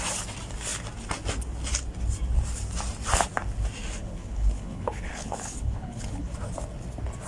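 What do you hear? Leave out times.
Rustling and handling of a fabric tactical pouch as its zippered pockets are opened and felt inside, with many short scrapes and soft clicks of the zips and fabric.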